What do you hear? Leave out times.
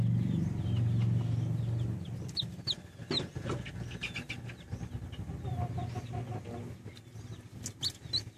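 Hatching chicks peeping in a few short, high cheeps, with scattered sharp clicks and taps, over a low hum.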